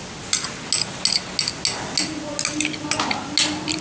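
Irregular sharp clinks and taps, about three a second, of a spoon and a glass bowl knocking against each other and the rim of a small jar as homemade lip balm is scraped into it. A faint low hum comes in about halfway.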